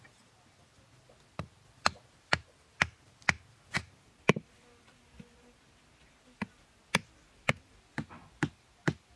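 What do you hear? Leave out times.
Short wooden stakes being knocked down into the ground one after another.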